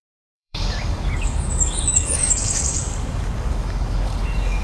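Silence for under a second, then birds chirping and trilling over a steady low background rumble; the bird calls are busiest in the middle and thin out to a few short chirps.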